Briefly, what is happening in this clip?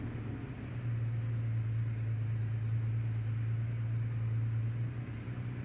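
Car engine running.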